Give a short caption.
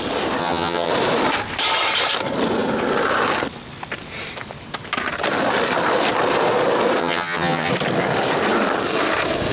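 BMX bike on asphalt and a concrete curb: tyres rolling and metal scraping in a steady, loud noise. The sound changes abruptly several times where the clips are cut together.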